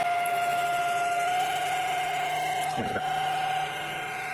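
Small metal lathe running with a steady high-pitched whine from its drive and gears while a cutting tool feeds into a spinning brass rod. The whine cuts off suddenly near the end as the lathe stops.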